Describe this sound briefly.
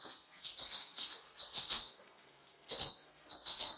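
Female Border canary singing: phrases of rapid high chirps and trills.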